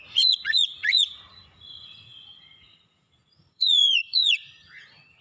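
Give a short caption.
Oriental magpie-robin singing.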